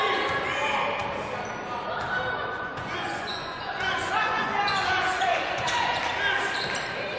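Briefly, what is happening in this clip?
Basketball game sound in a gymnasium: a ball dribbling on the hardwood court while players and spectators call out, the voices echoing in the hall.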